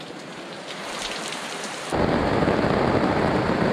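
Heavy rain pouring down, a steady hiss that becomes louder and fuller, with a low rumble underneath, about two seconds in.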